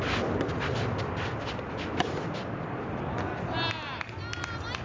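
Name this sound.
tennis ball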